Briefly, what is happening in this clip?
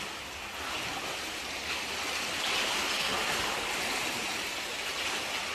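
Calm sea washing steadily against the rocks of a breakwater.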